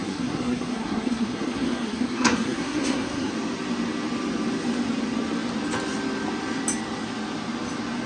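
Steady low hum from a fan or machine running in the shop, with a few light metallic clicks and taps as small metal parts are handled at a bench vise; the sharpest click comes about two seconds in.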